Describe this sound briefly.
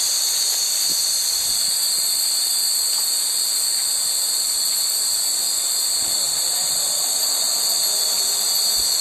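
A steady, high-pitched chorus of insects droning in the trees.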